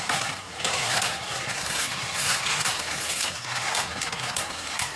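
Two Beyblade Burst Turbo tops, Fafnir F4 and Rudr R4, spinning in a plastic stadium: a steady whirring, broken by sharp clacks each time the tops strike each other or the stadium wall, about once or twice a second.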